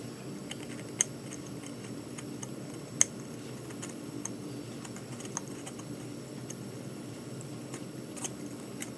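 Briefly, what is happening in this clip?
Small carving knife paring and scraping basswood along a carved bird's tail feathers: faint, scattered ticks and clicks over a low steady hum.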